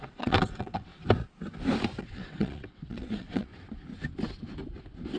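Hands handling a 2019 Ram 1500's plastic cabin air filter cover, just snapped into place: scattered light plastic clicks and taps with some rubbing.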